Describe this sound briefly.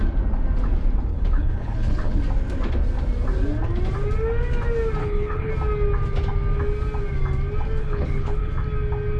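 Scania-powered coach heard from the driver's cab on the move: steady engine and road rumble.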